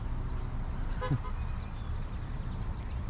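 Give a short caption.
Chatter of a huge flock of birds passing overhead over a steady low rumble of traffic or wind.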